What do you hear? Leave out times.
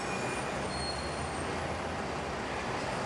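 Bus engines running at the berths of a covered bus interchange.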